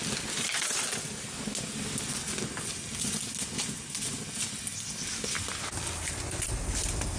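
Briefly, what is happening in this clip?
Small twig fire among rocks, crackling as dry sticks and leaves are pushed into it.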